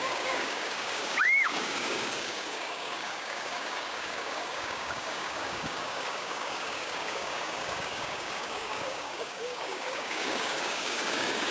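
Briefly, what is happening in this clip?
Swimming-pool water splashing over a steady rush of running water.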